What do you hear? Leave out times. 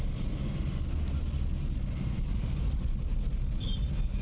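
Car cabin noise while driving slowly in town traffic: a steady low engine and tyre rumble.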